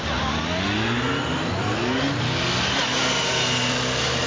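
Honda police motorcycle engine revving up and easing off again and again as the rider accelerates out of one tight corner after another; the pitch rises several times.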